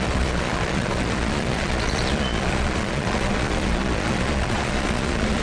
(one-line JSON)
{"title": "Vallée des Traouiero, Trégastel, France - Small river in the forest [Valley Traouïero]", "date": "2019-04-22 17:35:00", "description": "Après-midi. Le long de la Vallée des Traouïero, la cascade d'un ruisseau, des oiseaux.\nAfternoon. Along the Valley Traouïero, the waterfall of a stream, birds.\nApril 2019.", "latitude": "48.82", "longitude": "-3.49", "altitude": "20", "timezone": "Europe/Paris"}